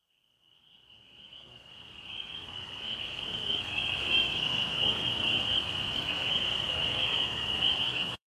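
A steady, high-pitched chirring chorus of calling animals, over a soft rushing background, fading in over the first few seconds.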